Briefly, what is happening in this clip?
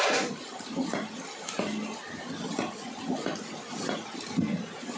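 Long-handled metal ladle knocking and scraping against a large aluminium pot while mutton and intestines are stirred in the gravy.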